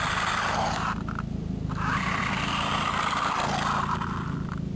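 Small electric motor and gears of a cheap toy RC car whirring, with its tyres rolling on concrete. The car runs on a larger battery pack holding two extra AA cells. The whir comes in spurts, cutting out briefly about a second in and again near the end.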